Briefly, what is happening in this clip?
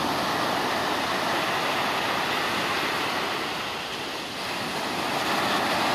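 Stormy sea surf: waves breaking and washing up the beach in a continuous rush that swells and eases.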